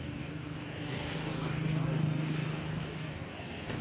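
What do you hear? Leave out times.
Engine of a passing motor vehicle.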